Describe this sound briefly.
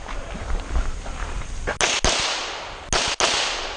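9mm Glock 34 pistol shots, about a dozen, fired singly and in quick pairs with pauses between strings. Each shot has a short echo.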